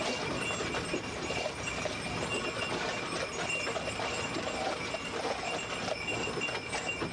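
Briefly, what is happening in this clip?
Team of draft horses clip-clopping at a walk as they pull a horse-drawn tram wagon, with the wagon rattling along behind them.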